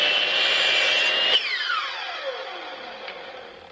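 DeWalt 12-inch compound miter saw with a Diablo 44-tooth carbide blade, running at full speed as it cuts through a painted trim board. About a second and a half in the trigger is released, and the motor's whine falls steadily as the blade coasts down.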